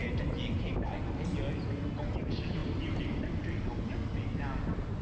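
Steady low rumble of a moving vehicle and wind noise on the microphone, with indistinct voices over it.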